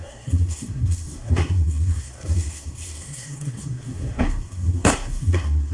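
Light knocks and rustling as a small Christmas wreath is fumbled against a front door in an attempt to hang it, over a low uneven rumble. The knocks are scattered, with a few close together near the end.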